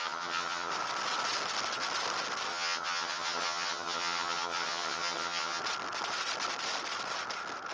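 Wind rush and road noise on a camera mounted on a Honda VFR800 VTEC motorcycle at riding speed, a steady roar with crackling wind buffeting and a constant high whine, easing off slightly near the end.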